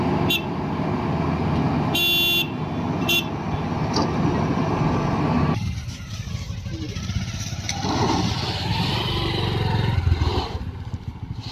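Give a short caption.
Fieldking tracked combine harvester's diesel engine running steadily under load as it crawls up the ramps onto a trailer.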